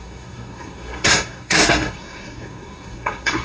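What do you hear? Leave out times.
A utensil scraping and knocking against a stainless steel saucepan while stirring melting butter: a few short strokes.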